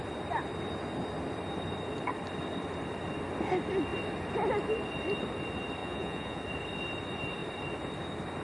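Steam-hauled passenger train rolling around the curve at a distance: a steady rumble of cars on the rails, with no distinct exhaust beat.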